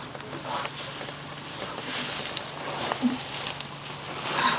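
Rustling and crackling of grass and brush as African elephants move and feed through it close by, in irregular bursts that swell about two seconds in and again near the end.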